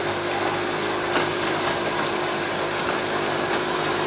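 A boat's motor running steadily with a low, even hum, under a steady hiss of water moving past the hull.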